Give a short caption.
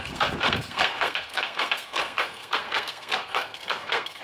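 Dobby powerloom running and weaving.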